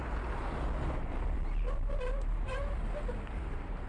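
Wind buffeting the microphone and road traffic noise while riding along a highway, close past a bus and cars.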